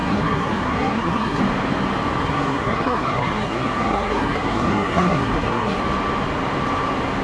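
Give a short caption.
JR 209 series 2100-subseries electric train running between stations: a steady rolling rumble from its MT68 traction-motor bogies, with a thin whine that rises slowly in pitch.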